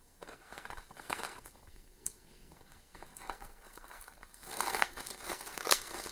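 Plastic shrink wrap crinkling and tearing as it is peeled off a cardboard box of trading cards, in irregular crackles that get louder about four and a half seconds in.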